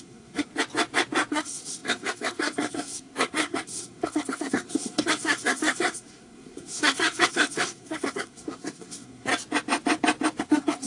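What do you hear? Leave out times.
Pencil sketching on paper.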